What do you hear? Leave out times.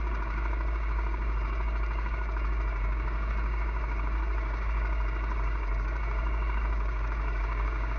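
ATV engine running at a steady speed with a deep, constant rumble underneath.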